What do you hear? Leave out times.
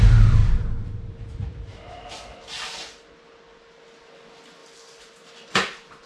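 Electric orbital sander running against a plywood board.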